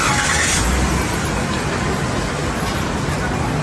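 Outdoor city street noise: a steady low rumble, with a brief hiss in the first second.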